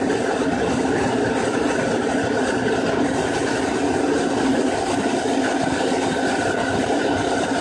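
Tokyo Metro 9000 series renewed subway train running, heard from inside the car: a steady rumble of wheels on rail with a steady hum, the noise holding level with no rise or fall in pitch.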